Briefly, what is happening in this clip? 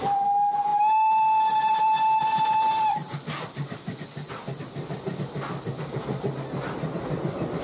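Px29-1704 narrow-gauge steam locomotive blowing its steam whistle.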